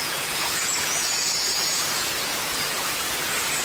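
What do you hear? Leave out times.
Forest ambience.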